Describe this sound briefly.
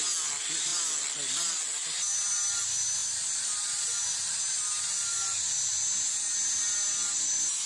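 Electric angle grinder with a sanding disc running at high speed, sanding a wooden knife-handle scale. It gives a steady high whine over the hiss of abrasive scraping the wood, and the pitch wavers as the disc is pressed into the curve.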